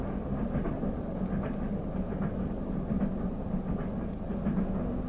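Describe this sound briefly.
A steady low rumble with a humming undertone and faint scattered clicks.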